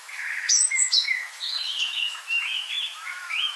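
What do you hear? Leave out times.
Wild songbirds calling and chirping, several at once: quick chirps overlap with runs of short, repeated down-slurred notes, and now and then a sharp, high call stands out.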